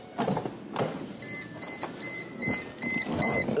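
Mercedes-Benz W203 C-Class lights-on warning chime: a high tone beeping over and over, starting about one and a half seconds in, the car's signal that the headlights have been left on with the driver's door open. A few knocks come just before it.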